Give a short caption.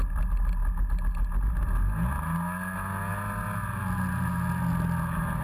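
Snowmobile engine running under way, heard from on the machine.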